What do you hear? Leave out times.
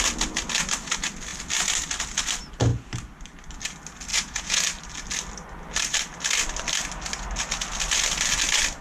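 Speedcubes (3x3, 4x4 and 2x2 plastic puzzle cubes) turned at speed: fast runs of clicking and clacking as the layers snap round, broken by short pauses.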